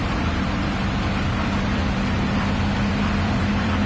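Coach bus driving along a road, heard from inside the driver's cab: steady engine drone with tyre and road noise. A steady low hum sets in about half a second in.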